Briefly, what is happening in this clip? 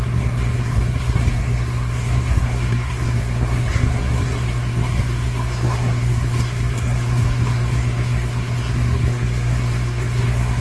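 Reef aquarium equipment running: a steady low pump hum with water trickling and dripping.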